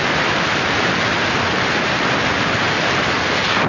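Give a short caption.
Wind rushing over the microphone of a model plane in flight.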